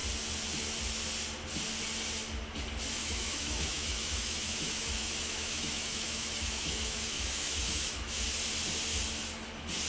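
Paint spray gun hissing as it lays down clear coat on a car panel. The hiss stops briefly four times as the trigger is let off between passes.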